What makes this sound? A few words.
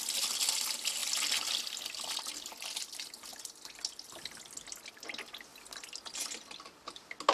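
water tap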